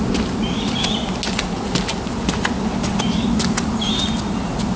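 Birds chirping outdoors in short calls every second or so, over a steady low background hum. A few sharp light clicks come in the middle.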